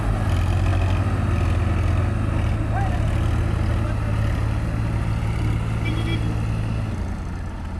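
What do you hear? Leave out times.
Two diesel tractor engines running under heavy load as one tows a Massey Ferguson tractor out of deep paddy-field mud.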